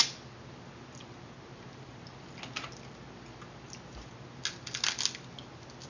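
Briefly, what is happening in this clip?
Eating crab.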